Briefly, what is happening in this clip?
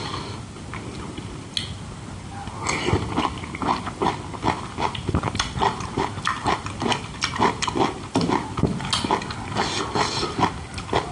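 Close-up chewing and lip-smacking of a juicy pink pomelo-pulp mash, a rapid run of wet smacks and clicks with a few short quieter gaps.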